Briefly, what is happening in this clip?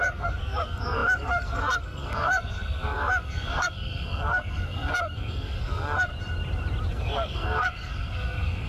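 A flock of geese honking steadily.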